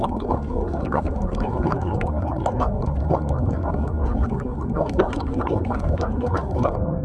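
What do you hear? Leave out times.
Underwater water ambience: continuous bubbling and gurgling, with many small bubbles popping up in quick succession over a steady low rumble.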